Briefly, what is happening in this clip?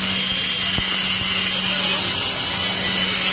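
Crowded market street ambience: a steady low hum under an even hiss, with faint murmur of distant voices.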